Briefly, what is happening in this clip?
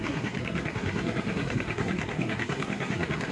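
John Deere two-cylinder tractor engine running under load as it pulls a weight-transfer sled, with a steady, rhythmic exhaust beat.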